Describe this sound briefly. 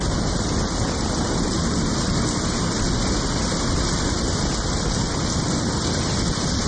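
Wind blowing across the microphone, a steady rushing rumble.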